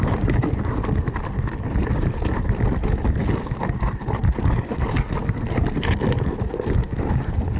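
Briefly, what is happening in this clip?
Mountain bike rolling down a steep, loose, rocky singletrack: the tyres crunch over stones and the bike rattles, making a continuous dense clatter of small knocks.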